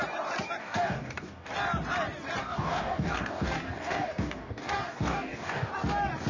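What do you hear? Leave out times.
Large crowd of protesters chanting slogans in unison, loud and sustained, with hand clapping running through it.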